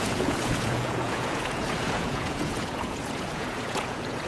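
Steady rushing sea-water noise, with a few faint clicks.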